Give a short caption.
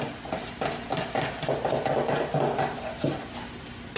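Metal utensil mashing and stirring boiled potatoes in a stainless steel saucepan, clinking and scraping against the pot. The knocks come in irregular bunches with short pauses between them.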